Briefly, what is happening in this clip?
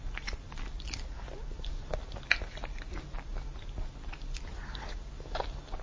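Close-miked eating of a soft cream cake: wet chewing and lip smacks, with a metal spoon scraping and clicking in a plastic cup, heard as a string of separate short clicks and smacks over a low steady hum.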